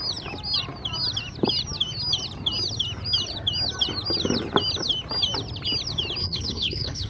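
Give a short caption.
A group of baby chicks and ducklings peeping nonstop: many overlapping high-pitched peeps, each falling in pitch, with a few faint clicks beneath.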